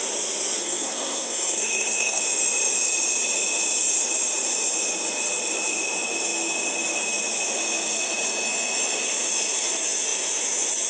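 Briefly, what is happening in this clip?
Freight train of covered hopper cars rolling past on a tight curve: steady rumble and hiss of steel wheels on rail.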